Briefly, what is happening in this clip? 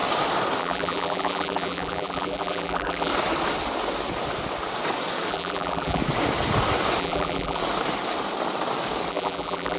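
Skis sliding and scraping over packed, groomed snow, with wind buffeting the microphone.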